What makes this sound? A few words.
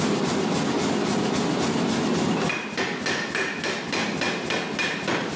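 forging hammer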